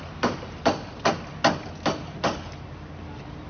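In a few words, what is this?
hammer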